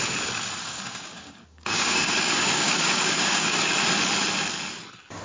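Electric food chopper running as it grinds shallots, garlic, ginger and kencur with a little oil into a paste: a steady whirring in two stretches, the second cutting off abruptly about four and a half seconds in.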